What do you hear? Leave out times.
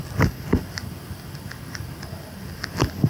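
A stylus tapping and clicking on a tablet screen while writing by hand.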